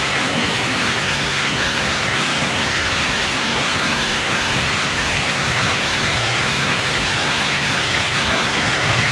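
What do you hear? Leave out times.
HO-scale model trains running on the layout.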